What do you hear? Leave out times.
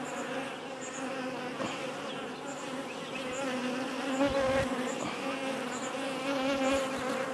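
Honeybee colony humming steadily in an open hive, with a few light knocks of a metal hive tool against the wooden frames.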